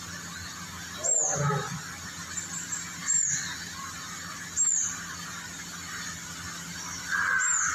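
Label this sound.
bird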